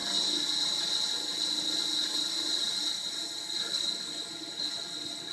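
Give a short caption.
Syil EX250 CNC lathe turning a copper-bearing aluminium alloy part: the spindle running while the tool cuts, with a steady high whine.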